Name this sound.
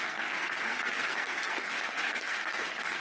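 applause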